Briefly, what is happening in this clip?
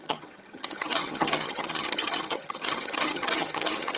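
Singer 15K treadle sewing machine stitching slowly while darning a sock.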